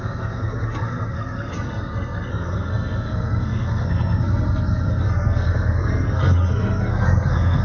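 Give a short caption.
Scania truck engine running with a deep, steady rumble that grows louder as the truck pulls out toward the microphone.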